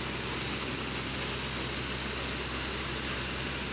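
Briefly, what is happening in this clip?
Heavy diesel engine of an Eicher tipper truck running as it drives slowly past close by, over a steady low engine drone.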